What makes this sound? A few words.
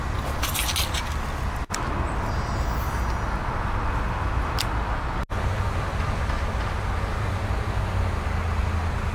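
background noise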